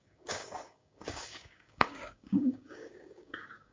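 A taped cardboard shipping box being handled: a few short scraping, rustling noises and a sharp click about two seconds in.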